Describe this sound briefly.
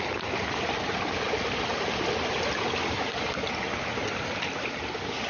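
Shallow forest brook running over stones, a steady rushing trickle.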